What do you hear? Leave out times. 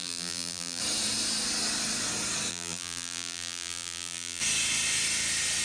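CNC metal spinning machine running.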